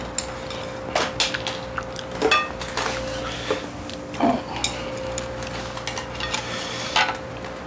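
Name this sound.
utensils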